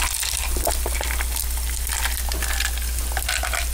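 A person drinking dark soda from a plastic cup close to the microphone: faint, irregular crackling clicks, with a low steady hum underneath.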